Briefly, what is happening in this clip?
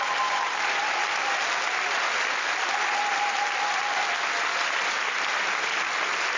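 Theatre audience applauding steadily, with a few held pitched calls rising above the clapping in the first part.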